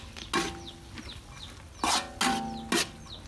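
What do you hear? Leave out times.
Minced pork and noodles sizzling in a metal wok.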